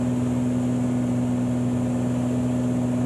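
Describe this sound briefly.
Beechcraft Bonanza V35B's six-cylinder engine and propeller droning steadily in the cabin during flight.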